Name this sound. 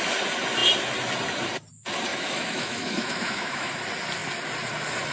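outdoor ambience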